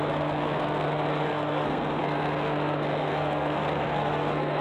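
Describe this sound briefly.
Electric motor and propeller of an FPV model plane running steadily. Loud wind rushes over the onboard microphone.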